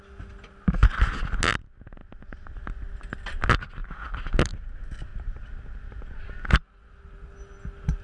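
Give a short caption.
Skis scraping and crackling over snow, with many sharp clicks and a loud low rumble of wind buffeting the microphone.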